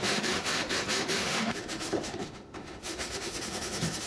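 Sanding sponge rubbed by hand over a plywood-and-pine board in quick back-and-forth strokes, with a brief pause a little under three seconds in.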